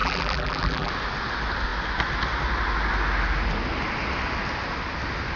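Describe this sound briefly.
Steady rushing noise of a river in flood, swelling and fading slowly, with wind rumbling on the microphone.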